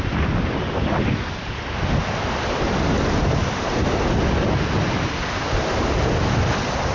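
Rushing whitewater rapids of the Ganges churning around a raft, a loud steady roar, with wind buffeting the action camera's microphone.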